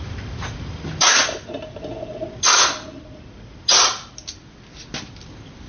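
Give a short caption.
Metal clanks and knocks of a Roosa Master rotary injection pump being worked apart by hand.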